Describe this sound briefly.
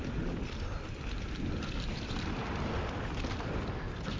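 Wind buffeting a handlebar camera's microphone on a mountain bike riding fast down a dirt trail, with tyres rumbling over the dirt and the bike rattling over bumps.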